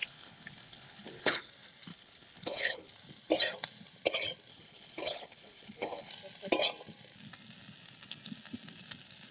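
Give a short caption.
Cauliflower florets sizzling in hot oil in a metal karahi, with a metal spoon scraping and knocking against the pan as they are stirred.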